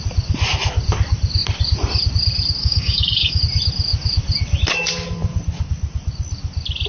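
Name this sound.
air rifle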